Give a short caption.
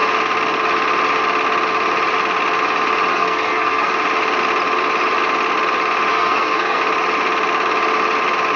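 Film projector mechanism running steadily, with an even machine hum that does not change for the whole stretch.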